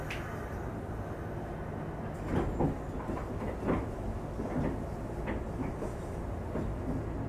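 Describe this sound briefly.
Kintetsu 2610-series electric train heard from inside a motor car as it pulls away and accelerates.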